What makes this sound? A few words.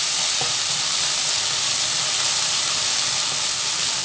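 frying food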